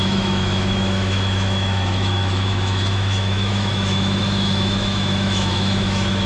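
Tractor engine running steadily under load while pulling a harrow, heard from inside the cab, with a deep even hum and a steady high whine above it.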